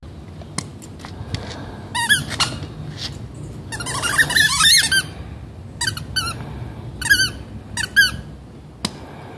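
Squeaky tennis ball squeaking in short bursts as a dog chews it in its mouth. The loudest is a quick run of squeaks near the middle, with a few scattered squeaks before and after.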